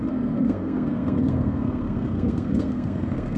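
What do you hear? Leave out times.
Two-stroke dirt bike engine running and revving while ridden on a trail, its pitch rising and falling.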